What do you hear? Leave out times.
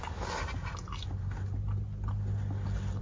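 A person biting and chewing leftover fried chicken, with short crunching clicks, over a steady low hum.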